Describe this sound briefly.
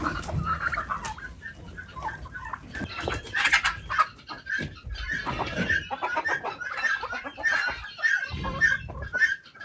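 Chickens clucking.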